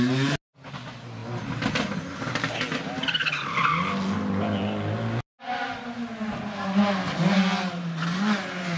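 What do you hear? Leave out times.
Rally car engines revving up and down as the cars brake and accelerate through a tight hairpin, one of them a Subaru Impreza WRX STI.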